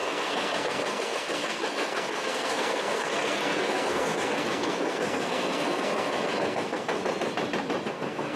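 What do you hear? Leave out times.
Freight train of covered hopper cars rolling past close by: steel wheels clattering over the rail joints in a rapid clickety-clack over a steady rolling rumble, the loudness pulsing with each passing car.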